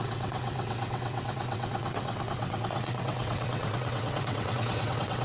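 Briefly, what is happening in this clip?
Jensen No. 5 toy steam engine running steadily, its small piston beating in a fast, even rhythm.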